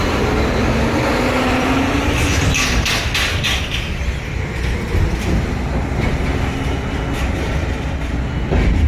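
Parking-lot traffic: a passing vehicle's engine hum rising and falling about a half to one and a half seconds in, then a quick run of rattling clicks about two and a half seconds in, over a steady low outdoor rumble. A louder thump comes near the end.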